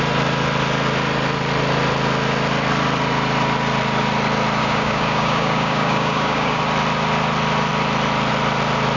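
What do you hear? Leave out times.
Toro riding lawn mower's engine running steadily as the mower drives across the lawn.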